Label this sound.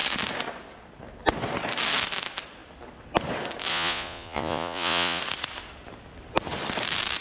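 fireworks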